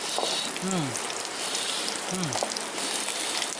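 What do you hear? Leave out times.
Leaf-wrapped rolls frying in oil: a steady crackling sizzle with fine pops.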